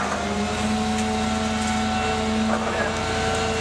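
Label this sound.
garbage truck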